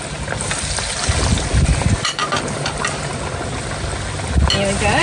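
Oil bubbling and sizzling as large scotch eggs deep-fry in a wok, with a few sharp crackles of spitting oil. Wind buffets the microphone in low gusts, about two seconds in and again near the end.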